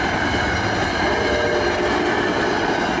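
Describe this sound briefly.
MBTA Commuter Rail diesel train sounding its horn as it goes through a grade crossing: several blasts.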